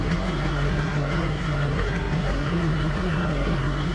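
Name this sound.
diesel engine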